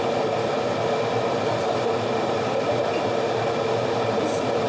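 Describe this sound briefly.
Glass electric kettle heating water: a steady rumbling hiss as small bubbles form on the bottom, before the water comes to a full boil.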